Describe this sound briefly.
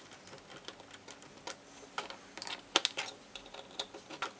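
Irregular clicks and light metallic clinks of small steel jig parts being handled and fitted together by hand, wing bolts being threaded into the square-tube frame.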